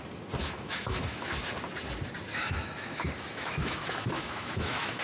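Pen writing on paper: scratching strokes with a few soft knocks at irregular intervals.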